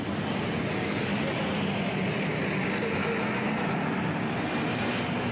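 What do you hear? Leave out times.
City road traffic: a steady rush of passing cars and other motor vehicles.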